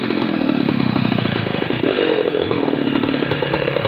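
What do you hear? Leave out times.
Stihl MS 660 two-stroke chainsaw cutting into a thick rain tree trunk at high revs, its pitch sagging now and then as the chain bites under load.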